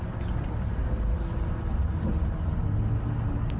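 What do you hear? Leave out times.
Steady low rumble of a moving vehicle on a highway, its engine and tyre noise heard from on board while driving.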